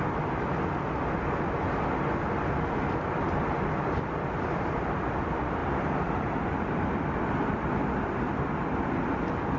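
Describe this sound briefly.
Airbus A321neo cabin noise in flight: a steady airflow and engine roar filling the cabin, unchanging throughout.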